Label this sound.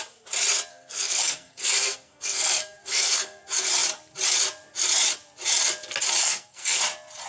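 crosscut saw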